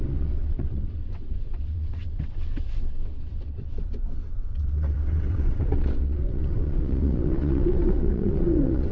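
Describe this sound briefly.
A 4x4's engine rumbling inside the cab as it drives through an iced-over, waterlogged trail, breaking the ice. Scattered knocks and splashes of ice and muddy water hit the body.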